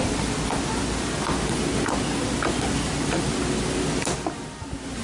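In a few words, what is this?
slime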